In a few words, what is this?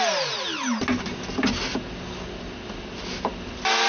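power saw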